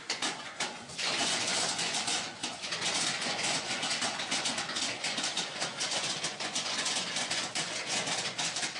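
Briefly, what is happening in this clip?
Belt-type walnut color sorter running: a dense, continuous clatter of whole-shell walnuts knocking and rattling on the machine's steel chutes, over a steady rushing noise.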